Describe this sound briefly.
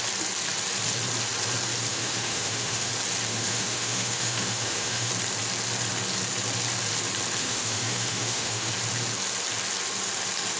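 Diced chicken breast, onion and peppers sizzling steadily in a frying pan, with a few light clicks.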